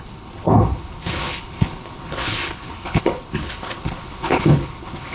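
Hands kneading and squishing pie dough of flour, butter and cold water in a plastic bowl: soft, quiet scrunching sounds, with one sharp thump about half a second in and a couple of light knocks a little before the end.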